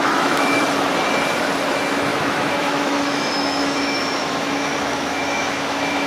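Steady machinery noise with a constant low drone, and a faint high-pitched beep repeating in short, uneven dashes.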